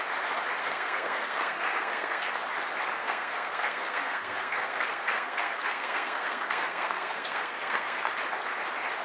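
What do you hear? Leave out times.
A room full of people applauding, steady dense clapping.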